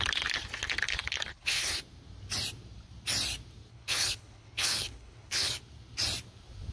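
A Rust-Oleum aerosol spray-primer can rattling briefly as it is shaken, then spraying in seven short hissing bursts, about one every three-quarters of a second, misting on a primer coat.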